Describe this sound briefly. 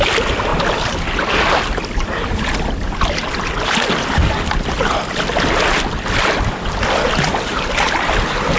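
Choppy seawater slapping and sloshing irregularly against a fishing kayak's hull, with wind buffeting the microphone.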